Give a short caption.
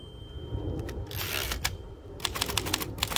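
1925 Remington Model 2 portable typewriter being typed on: runs of rapid key and typebar clatter broken by short pauses.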